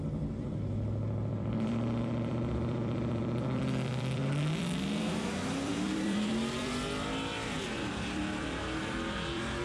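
Pickup truck engine held at steady revs on a drag strip start line, then launching about three and a half seconds in: the pitch climbs steeply, dips once at a gear change, and climbs again as the truck pulls away down the strip.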